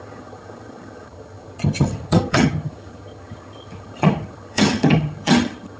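Wooden cabinet doors knocking and clacking as a hand works them open. There are about three sharp knocks around one and a half seconds in, then four more over the next few seconds. The door is sticking and won't open easily.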